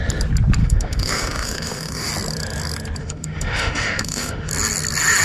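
Spinning reel being cranked under load as a hooked fish is reeled in: the reel's gears turn with a run of quick mechanical clicks, over a steady low rumble.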